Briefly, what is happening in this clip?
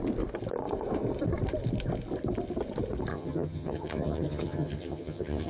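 Underwater water noise picked up by an action camera on a speargun.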